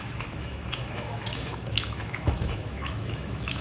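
Biting and chewing crispy breaded fried chicken wings: scattered crisp crunches, the loudest about two and a half seconds in, over a steady low hum.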